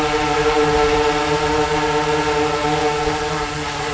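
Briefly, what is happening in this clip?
Sky-Hero Spyder 6 hexacopter hovering, its six T-Motor MN 4120 motors on APC 16x5.5 props giving a steady, multi-toned hum.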